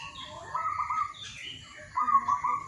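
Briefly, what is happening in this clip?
Zebra dove (perkutut) cooing.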